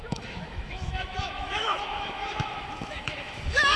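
Players' shouts and calls echoing around an empty football stadium, with a few sharp thuds of the ball being struck. A burst of loud shouting breaks out near the end.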